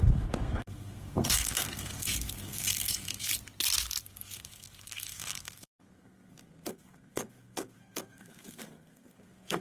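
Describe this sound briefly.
Hands kneading, stretching and squeezing slime, with rapid runs of crackling pops and clicks. The runs come in several short clips, with brief silences between them.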